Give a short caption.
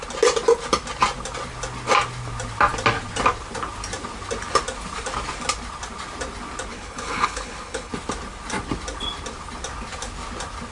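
Screwdriver and hands clicking, tapping and knocking against a wooden cuckoo clock case, in scattered irregular strokes with a few sharper knocks, over a faint steady hum.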